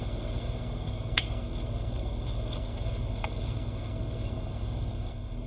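Scattered metallic clicks and clinks from a small hand tool working at the outboard lower unit's shift rod connector, the sharpest about one and a half seconds in, over a steady low hum.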